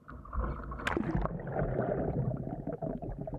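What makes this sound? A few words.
water splashing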